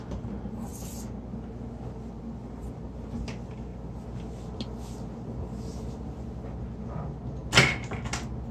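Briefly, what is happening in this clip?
Handling noise at a workbench: a few sharp clicks and knocks as tools and an LED strip are picked up and set down on a silicone mat.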